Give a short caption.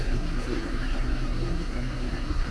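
Minibus engines idling close by: a steady low rumble.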